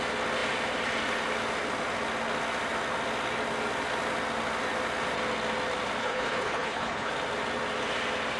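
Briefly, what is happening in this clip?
A tractor-powered grain threshing machine running steadily while threshing grain into sacks, the tractor engine and the thresher's machinery making one continuous mechanical noise. Its tone shifts abruptly a few times.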